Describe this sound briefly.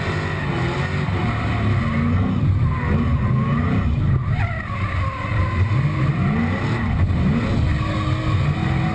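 Nissan S13's 7.0-litre GM LS7 V8 rumbling at low revs.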